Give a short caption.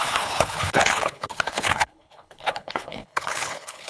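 Biting into and chewing a crisp, crumbly-topped choux cream puff filled with whipped cream and strawberries.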